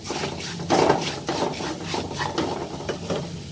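Wooden spatula scraping and stirring thick onion-and-spice masala around a non-stick pan in repeated strokes, dying down near the end.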